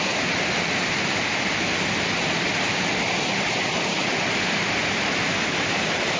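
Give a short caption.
Waterfall: white water pouring down a rock slope and churning over boulders, a loud, steady rush.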